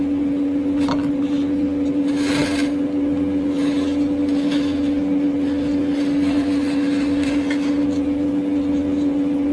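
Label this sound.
kitchen handling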